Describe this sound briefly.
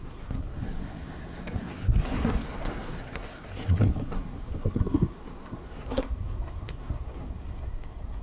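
Pickup truck crawling over a rough rocky trail: a low engine rumble with irregular clunks and knocks as the tyres and suspension go over rocks.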